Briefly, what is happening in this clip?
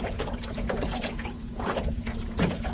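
Sounds aboard a small fishing boat on the water: a steady faint hum with many irregular knocks and clatters, over a low rumble of wind on the microphone.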